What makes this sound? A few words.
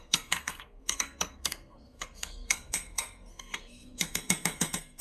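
spoon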